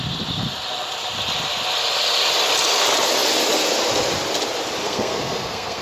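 Scale model train running along its outdoor track, a rushing hiss of wheels on rails that grows louder as it approaches, is loudest as it passes about two and a half seconds in, then fades.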